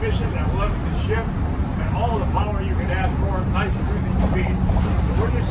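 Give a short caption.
Inside the cab of a 1983 Crown tandem bus: its Cummins 855 Big Cam inline-six diesel runs under way with a steady, loud low drone.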